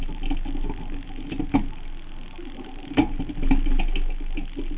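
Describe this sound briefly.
Rowing sounds from a Hudson single scull under way: the sliding seat rolling and the oars knocking in their oarlocks, swelling and falling in a steady repeating rhythm with each stroke, over a low steady hum.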